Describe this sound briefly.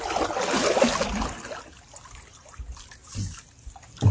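Canoe paddle strokes, with water swishing and trickling off the blade.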